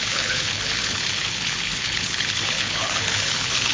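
Sliced tomatoes, onion and garlic sizzling in oil in a nonstick pan, a steady hiss, with a plastic spatula stirring through them; the tomatoes are starting to give up their juice.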